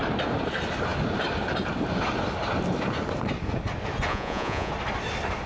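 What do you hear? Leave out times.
Freight train of covered hopper cars rolling steadily past, its wheels making a continuous clickety-clack over the rail joints.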